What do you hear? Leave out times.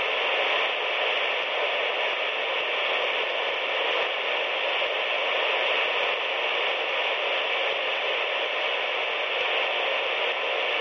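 CB radio receiver tuned to 27.185 MHz (channel 19) giving a steady hiss of static from its speaker, with no station transmitting.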